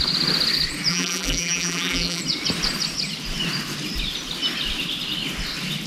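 Songbirds singing: a fast, even trill of high notes for about the first second, then a run of short chirps and whistles that thins out, over a faint steady background hiss.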